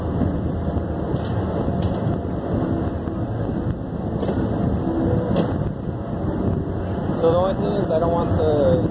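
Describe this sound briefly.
Indistinct voices over a steady low rumble of outdoor noise.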